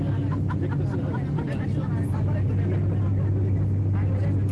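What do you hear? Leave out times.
Turboprop airliner's propeller engines droning steadily in the cabin: a loud, even, deep hum with a strong low tone.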